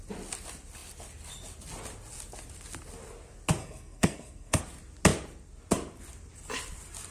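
A hand slapping a finished woven rush chair seat: five firm slaps about two a second, after faint handling and brushing sounds.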